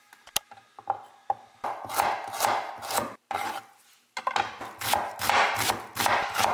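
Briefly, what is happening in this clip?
Kitchen knife chopping food on a cutting board.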